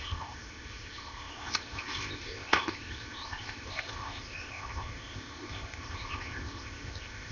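Rural outdoor ambience: a low steady rumble with scattered faint bird chirps, and a single sharp click about two and a half seconds in.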